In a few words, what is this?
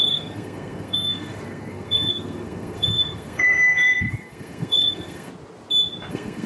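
alarm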